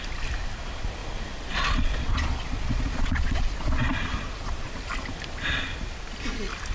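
Water sloshing and splashing around a scuba diver struggling in the water beside a floating dock, with scattered short knocks and clatter of gear.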